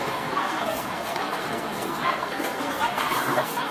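Background chatter of many children's voices talking at once, steady and indistinct, with no single voice standing out.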